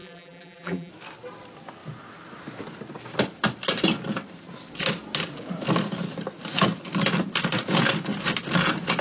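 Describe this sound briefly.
A hand tool scraping and knocking against a textured stucco wall and a filter's fitting in a cramped gap, with hands and clothing rubbing.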